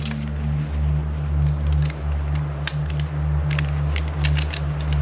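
A low steady hum with scattered sharp clicks and crackles.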